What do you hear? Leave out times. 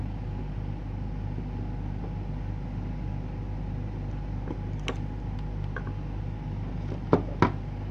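Handling clicks and knocks as a small motor, its alligator-clip leads and an adjustable wrench are moved about on a wooden table.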